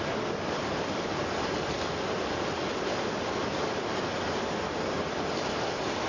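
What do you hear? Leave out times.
Steady, loud mechanical whir of a standing Hayabusa shinkansen train at the platform, its cooling and air-conditioning blowers running.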